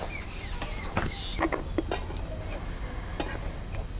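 Slotted steel spatula scraping and clinking against a steel kadhai as coarse bajra flour is stirred while it roasts on low heat, with scattered irregular taps.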